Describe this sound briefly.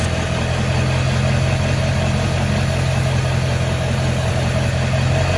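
Vehicle engine running steadily at low road speed, a low drone whose pitch shifts up and down a few times.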